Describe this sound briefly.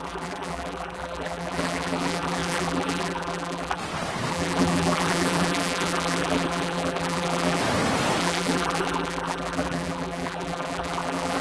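Rushing of sea water and wind, heard aboard a boat on open water.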